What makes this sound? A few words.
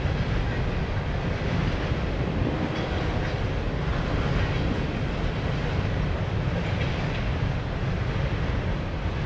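freight train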